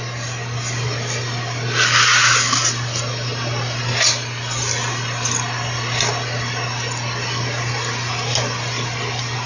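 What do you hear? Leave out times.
A utensil knocking and scraping against an aluminium saucepan as freshly added spaghetti is stirred in boiling water, in scattered clinks and short scrapes.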